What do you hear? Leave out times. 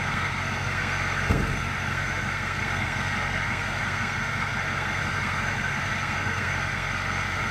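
Ford 6.0 L Power Stroke V8 turbo-diesel idling steadily while it warms up after a cold start.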